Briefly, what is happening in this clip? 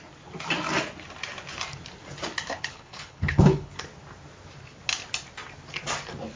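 A cat eating dry kibble from a plastic feeder bowl: irregular crunching and small clicks of kibble against the hard plastic, with a few louder knocks.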